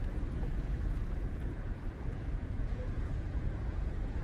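City street ambience: a steady rumble of road traffic with passers-by talking.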